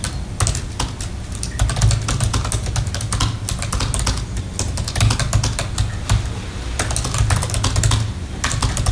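Typing on an Apple laptop keyboard: a continuous, irregular patter of keystrokes with a brief pause about eight and a half seconds in.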